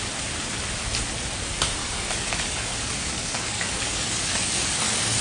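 Freezing rain falling through a bare, ice-coated forest: a steady hiss with scattered sharp ticks of drops and ice, the strongest about one and a half seconds in, growing a little louder in the second half.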